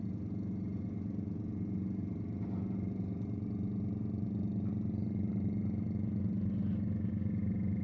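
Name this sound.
vacuum pump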